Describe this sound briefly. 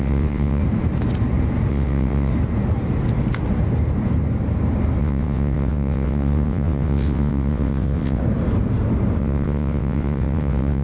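Steady low rumble of an N700 series Shinkansen running at speed, heard inside the passenger cabin.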